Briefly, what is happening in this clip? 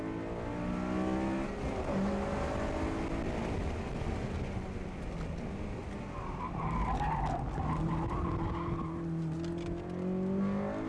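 2006 Honda Civic Si's 2.0-litre four-cylinder engine heard from inside the cabin, driven hard, its pitch climbing and dropping as it goes up and down through the gears.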